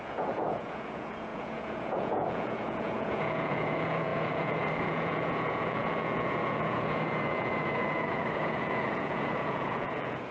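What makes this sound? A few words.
machine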